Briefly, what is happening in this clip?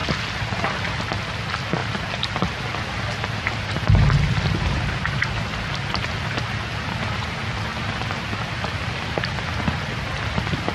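Rain falling: a steady hiss with scattered drops ticking sharply on nearby surfaces.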